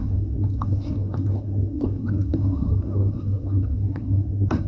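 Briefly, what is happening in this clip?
A person biting and chewing pieces of a baked clay pot.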